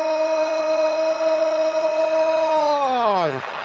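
A man's voice holding one long, level drawn-out note, which slides steeply down in pitch and breaks off about three and a half seconds in.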